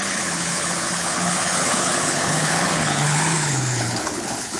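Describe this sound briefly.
Nissan Patrol GR Y60 engine revving hard in repeated pushes as the 4x4 works through a deep mud rut, the engine note climbing and falling with each push. A hiss of spinning tyres and mud rises with the loudest revs.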